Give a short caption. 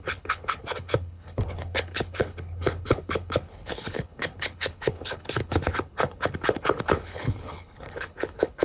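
Handheld ink blending tool rubbed and dabbed along the edges of patterned cardstock.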